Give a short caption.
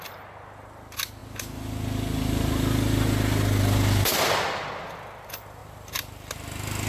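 .308 rifle firing three shots.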